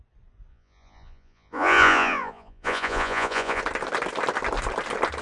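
A short, loud wavering cry, then about three seconds of applause that cuts off abruptly.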